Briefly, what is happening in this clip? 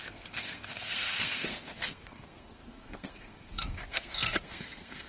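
Styrofoam takeaway clamshell boxes being handled and stacked, their lids pressed shut: irregular bursts of rustling and scraping with a few sharp clicks.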